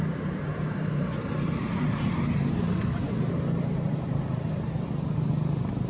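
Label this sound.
engine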